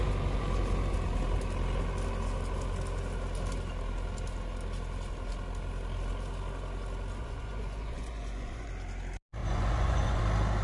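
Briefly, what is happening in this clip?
Sonalika RX 55 tractor's diesel engine running steadily under load as it pulls a two-bottom reversible mouldboard plough through the soil.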